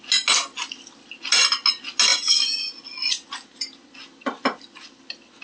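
Eating utensils clinking and scraping against a dish: a few sharp clinks, the loudest about a second and a half and two seconds in, the last ringing briefly, then a couple of lighter taps near the end. A faint steady hum lies underneath.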